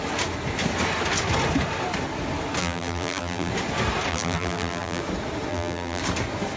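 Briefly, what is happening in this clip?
Steady din of poultry-line machinery.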